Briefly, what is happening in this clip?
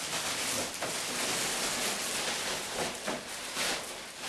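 Black plastic garbage bag rustling and crinkling as broken pieces of popcorn-ceiling sheetrock are scraped together and loaded into it.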